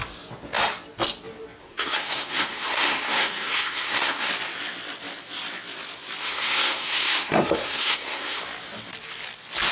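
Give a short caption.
Thin plastic refill bag of a diaper disposal bin rustling and crinkling as it is handled.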